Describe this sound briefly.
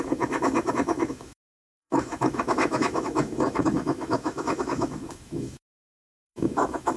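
A coin scraping the silver latex coating off a paper lottery scratch card in rapid back-and-forth strokes.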